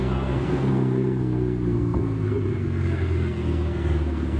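Ferrari 488's twin-turbocharged V8 running at low revs as the car pulls slowly away, a steady low engine note that drops slightly in pitch about halfway through.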